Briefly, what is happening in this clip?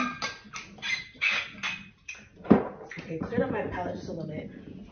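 Handling noise: a dense run of clicks and knocks.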